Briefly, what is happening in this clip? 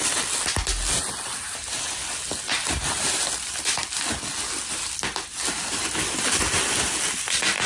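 Bubble wrap and a thin plastic sheet crinkling and crackling as gloved hands pull them off a wall clock and crumple them.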